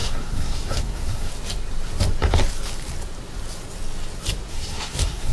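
Hands kneading pizza dough on a floured countertop: irregular soft thumps and pats as the dough is pressed and turned, with a few heavier thumps about two and a half seconds in.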